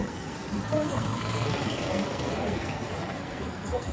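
Street traffic: a car and motorcycles running as they pass through an intersection, with a steady traffic noise and a low engine hum about a second in. People talk faintly in the background.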